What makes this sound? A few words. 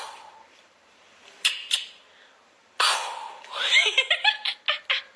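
laughter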